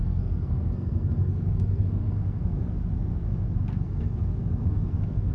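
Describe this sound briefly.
Car driving along a road: a steady low engine and road rumble with a few faint ticks over it.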